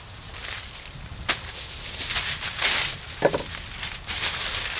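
Aluminium foil crinkling and rustling as a sheet is spread out and folded around a package, with a few sharper crackles.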